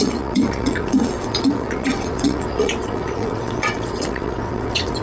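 Close-miked eating sounds: fingers pressing and wiping the last biryani rice and gravy off a ceramic plate, a run of soft wet taps and clicks that thins out after about three seconds.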